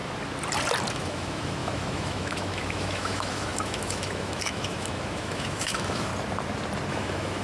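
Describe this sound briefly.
River water running steadily over the shallows, with a few short, sharp clicks.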